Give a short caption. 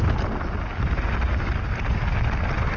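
Mountain bike riding down a dusty dirt trail: a steady rush of tyre noise over loose ground with scattered clicks and rattles, and wind buffeting the microphone.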